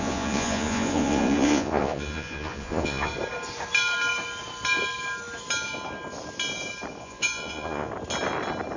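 A steam locomotive whistle blows a steady chord for about two seconds. Then come passenger-car wheels squealing on the rails in thin high tones, with irregular clacks over rail joints, as the train rolls past.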